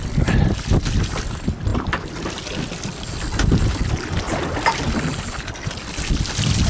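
Wind buffeting the microphone aboard a boat at sea: an uneven low rumble that rises and falls in gusts, with faint voices under it.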